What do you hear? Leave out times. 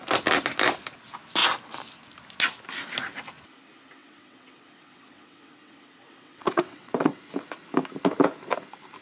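A styrofoam shipping box and plastic-sealed kimchi packs being handled and unpacked.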